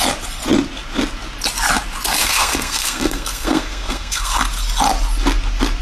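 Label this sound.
ice chewing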